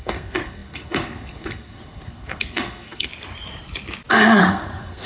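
A woman chewing a mouthful of pani puri, with a few faint crunching clicks. About four seconds in comes one short, loud throaty burst from her, a noisy rush ending in a brief falling pitch.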